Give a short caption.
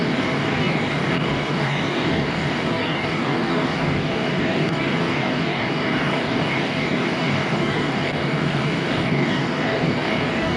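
Helicopter in flight, heard from on board: the engine and rotor running in a steady, unbroken drone with several constant hum tones over a broad rushing noise.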